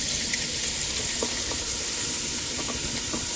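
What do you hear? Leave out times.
Canada Dry ginger ale poured in a stream onto ice cubes in a glass bowl: a steady fizzing hiss of carbonation and splashing, with scattered small clicks from the ice and bursting bubbles.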